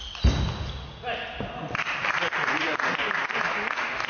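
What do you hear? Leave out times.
Table tennis rallies, with ping-pong ball hits, each ending in a sudden loud shout.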